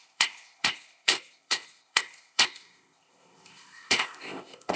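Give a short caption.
Hammer striking the bottom of an aluminium pot, nailing a patch plate over a leak in its base.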